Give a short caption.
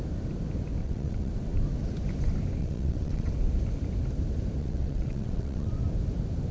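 Steady low rumble of wind buffeting an outdoor camera microphone, with a few faint high ticks and calls above it.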